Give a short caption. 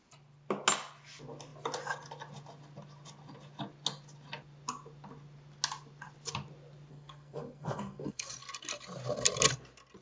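Metal parts of an antique Stromberg-Carlson telephone's switchhook clicking, clinking and scraping against the wooden case as the hook lever and its contact-spring assembly are handled and worked loose.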